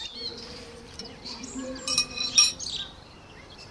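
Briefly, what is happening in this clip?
Small birds chirp and sing in short, quick phrases. A spoon clinks sharply several times against a glass dish and china plates as food is served.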